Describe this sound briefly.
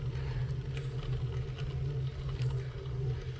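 Steady low rumble of a road bike rolling over asphalt, heard through a handlebar-mounted action camera's microphone, with scattered light ticks and rattles.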